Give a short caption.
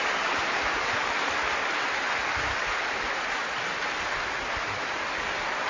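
Concert hall audience applauding steadily after a choral and orchestral performance.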